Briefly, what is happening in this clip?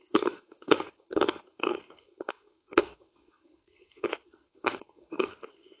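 Mouth chewing a mouthful of dense, dry 'Sloyka' chalk close to the microphone.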